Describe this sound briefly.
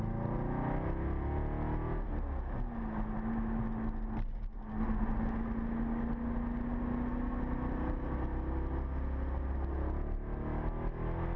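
2000 Corvette C5's LS1 V8 through a Corsa cat-back exhaust, heard from inside the cabin while driving. The engine note rises and falls with the throttle as it pulls and cruises.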